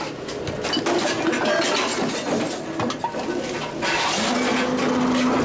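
Irregular clatter and knocks, then about four seconds in a steady low motor hum starts up: a Tomra reverse vending machine's drive running.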